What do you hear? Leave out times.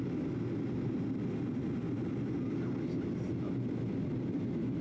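Steady cabin noise of a jet airliner descending on approach: a constant low rumble of engines and rushing air as heard from a window seat.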